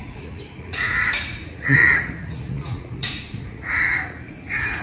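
A crow cawing faintly four times, with short pauses between the caws.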